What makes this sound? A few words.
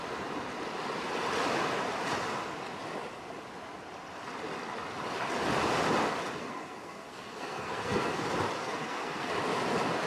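ocean waves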